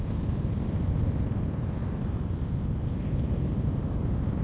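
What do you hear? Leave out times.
Steady wind noise on the microphone: an unbroken low rumble.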